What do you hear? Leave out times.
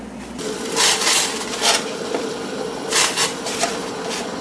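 Kitchen clatter of a stainless steel pot, lid and utensils being handled, with many sharp knocks close together.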